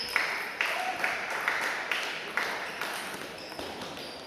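A table tennis ball struck hard right at the start, with a short high ring. It is followed by a run of soft, evenly spaced scuffs about twice a second that fade away, then a few light ball pings near the end.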